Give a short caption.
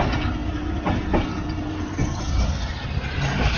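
Passenger train rolling out through a station yard, heard from the carriage doorway.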